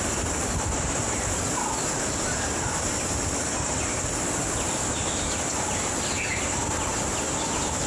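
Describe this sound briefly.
A steady, high-pitched insect drone from the surrounding scrub, with scattered short bird chirps over it.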